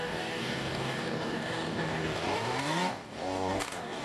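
Small go-kart engine running steadily at idle, then revving up twice with rising pitch as the kart pulls away. A sharp click comes just before the end.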